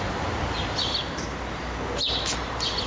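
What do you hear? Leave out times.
Small birds chirping outdoors.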